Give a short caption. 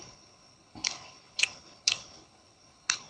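Close-miked mouth sounds of eating a juicy steamed chicken momo: about six separate wet clicks and smacks of chewing.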